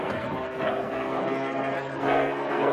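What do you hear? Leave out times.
Bell P-63 Kingcobra's Allison V-12 engine and propeller droning steadily as the fighter flies past.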